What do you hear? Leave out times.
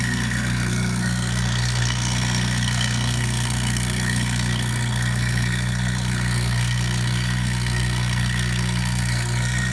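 1953 Kohler generator's Waukesha gasoline engine starting.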